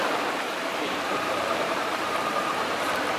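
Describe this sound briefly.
Toyota Land Cruiser 80 Series engine running at low speed as the truck creeps over rocks.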